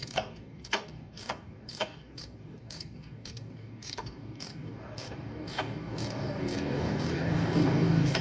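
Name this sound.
ratchet wrench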